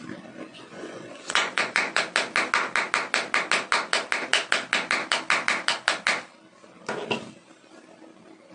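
Metal key tip scraped rapidly back and forth across a phone's glass screen in a scratch test, about six sharp scratching clicks a second for roughly five seconds. A brief rustle of handling follows near the end.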